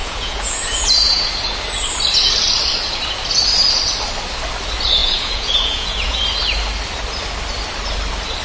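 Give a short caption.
Rainforest ambience: a steady hiss with many birds calling, short high chirps and whistles scattered throughout.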